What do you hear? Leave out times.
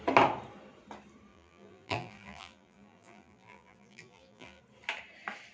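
Hands working chicken leg pieces through thick yogurt marinade in a plastic bowl, with scattered soft wet squelches and knocks as coated pieces are set down on a plastic plate.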